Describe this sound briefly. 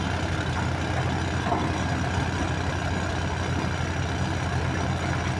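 Heavy diesel engine running steadily at idle, with a few scattered knocks.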